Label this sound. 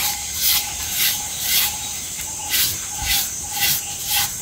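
hand mixing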